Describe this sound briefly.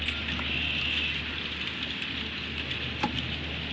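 Hailstones and rain pattering on the branches and sticks around the nest as many small, irregular, sharp ticks over a steady hiss.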